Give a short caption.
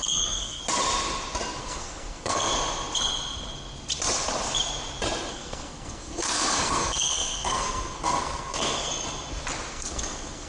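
Badminton rally.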